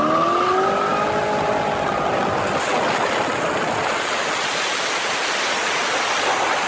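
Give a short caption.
Drift car at full throttle, its engine revving up in repeated rising sweeps as it goes through the gears, with the tyres squealing as it slides through the corners.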